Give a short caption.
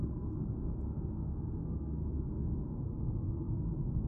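A car driving steadily: an even, low rumble of road and engine noise.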